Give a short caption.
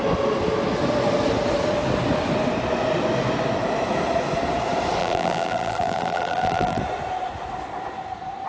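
Seibu 20000 series electric commuter train accelerating away from a station platform. Its IGBT VVVF inverter and traction motors give a whine of several tones climbing steadily in pitch over the rumble of the wheels.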